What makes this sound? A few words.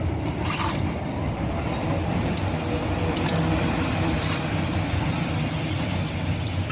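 rooster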